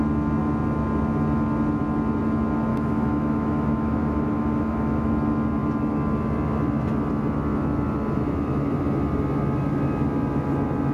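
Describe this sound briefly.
Steady drone of an Airbus A321-211's twin CFM56-5B turbofan engines and airflow, heard inside the cabin beside the wing.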